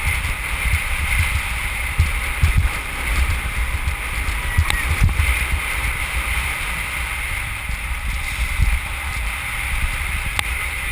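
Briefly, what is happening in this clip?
Downhill mountain bike ridden fast over rough dirt and grass: wind buffets the helmet-mounted microphone, over a steady hiss and the rattle of the bike, with a few sharp knocks as it hits bumps.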